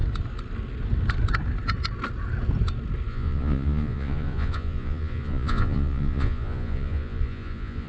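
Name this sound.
bicycle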